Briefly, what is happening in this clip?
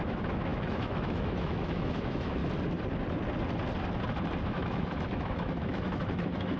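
Great Coasters International train running at speed on a wooden roller coaster track: a loud, steady rumble of wheels on the wooden rails.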